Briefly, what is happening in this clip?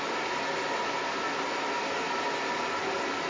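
Handheld hair dryer running at one steady setting, blowing over wet hair.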